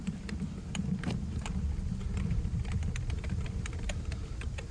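Ratchet clicking in short, irregular runs as its handle is swung back and forth, driving a torque multiplier on a seized truck lug nut, over a low steady rumble.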